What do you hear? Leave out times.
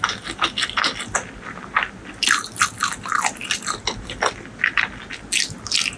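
Close-miked eating sounds of a person biting and chewing dumplings: a steady stream of small wet mouth clicks and smacks at an irregular pace.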